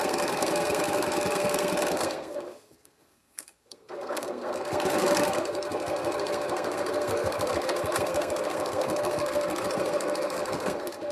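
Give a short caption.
Domestic sewing machine stitching a narrow topstitch along a pleat in cotton fabric.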